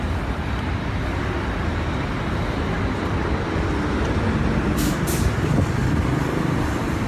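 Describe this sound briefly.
Street traffic noise: a steady low rumble of passing vehicles.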